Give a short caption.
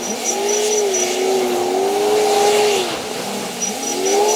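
Komatsu WA500 wheel loader working.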